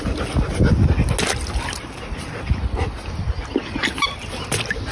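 A dog gives a short, high whine about four seconds in, among a few light knocks and clicks.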